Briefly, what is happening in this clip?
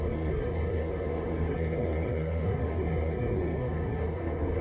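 Jet airliner cabin noise in the climb after takeoff: the engines' steady drone, a low rumble with several steady hum tones over it.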